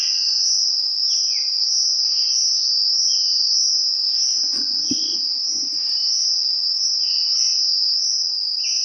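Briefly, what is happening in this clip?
Layered rainforest sounds.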